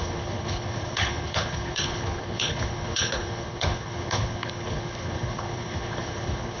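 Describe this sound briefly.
Metal spoon stirring a thick wheat-flour batter in a glass bowl, clinking against the glass in irregular taps.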